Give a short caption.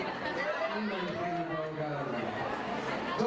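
Several people talking at once, a babble of overlapping voices in a large room.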